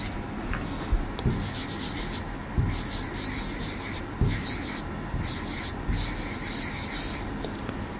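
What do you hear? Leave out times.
A pen stylus scratching across a writing tablet in quick, uneven strokes as handwriting is written, short scratchy rasps separated by brief pauses.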